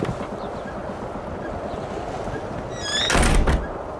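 A wooden door slamming shut with a heavy thud about three seconds in, just after a short rising squeak, over a steady hiss of background noise.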